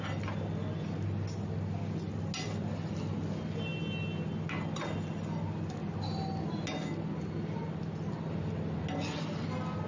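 A steel ladle scraping and clinking against a metal cooking pot as cooked chicken pieces are scooped out of the gravy, with several sharp clinks spread through. A steady low hum runs underneath.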